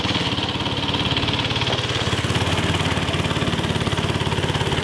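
The Manco Dingo buggy's 5-horsepower single-cylinder lawnmower-type engine running steadily as the buggy drives, with a fast, even beat.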